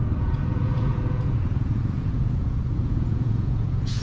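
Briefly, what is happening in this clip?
AKT NKD 125 motorcycle's small single-cylinder engine running steadily under way, with constant low road and engine rumble.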